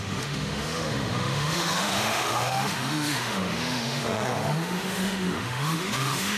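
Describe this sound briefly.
Several motocross dirt bikes revving hard, their engine pitch repeatedly rising as they accelerate and dropping back as they shift or ease off, with more than one bike heard at once.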